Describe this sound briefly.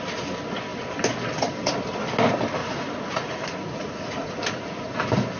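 Fingers scraping, picking and pulling at a tightly sealed cardboard package that will not open. There are scattered taps and clicks.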